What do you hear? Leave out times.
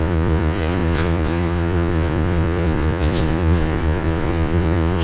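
Steady low background hum with one constant tone through it, broken by a few light clicks.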